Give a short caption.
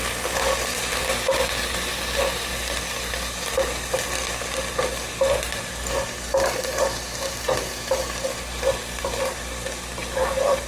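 Chopped onion frying in cooking oil in a metal pot, stirred with a wooden spatula.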